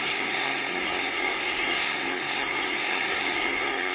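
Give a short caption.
AC TIG welding arc on aluminium.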